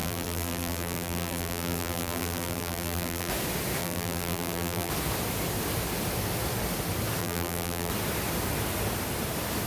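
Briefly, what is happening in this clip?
Waterfall pouring and churning over rocks: a steady, loud rush of falling water.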